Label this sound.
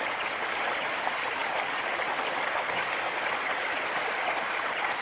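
bird chicks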